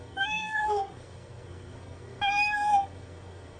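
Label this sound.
cat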